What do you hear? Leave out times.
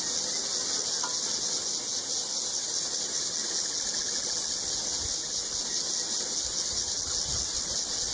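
Steady, shrill chorus of insects, a continuous high-pitched buzzing trill with a fast pulse.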